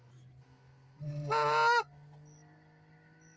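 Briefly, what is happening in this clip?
Goose honking.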